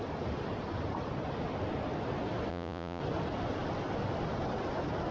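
Steady rush of a shallow mountain stream pouring over boulders and small riffles.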